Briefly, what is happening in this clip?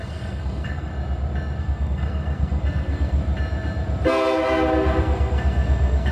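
Union Pacific diesel-electric freight locomotive approaching a grade crossing, sounding its air horn in a series of blasts over a steadily growing engine and wheel rumble. The crossing bell rings steadily underneath.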